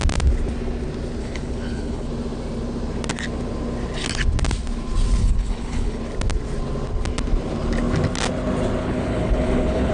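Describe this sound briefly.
The Volvo D9B310 9.4-litre diesel engine of a Volvo B9TL double-decker bus running, recorded close to the engine. A steady low rumble.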